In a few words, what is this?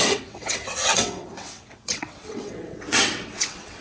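cutlery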